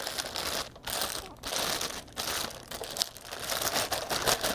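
Plastic bag crinkling and rustling in irregular handfuls as it is opened and pulled off the printer's input hopper, with a few brief pauses.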